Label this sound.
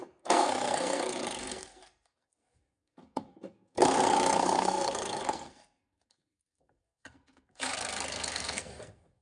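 impact driver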